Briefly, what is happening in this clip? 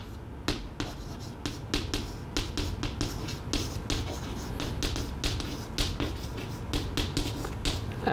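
Chalk tapping and clicking against a chalkboard as capital letters are written.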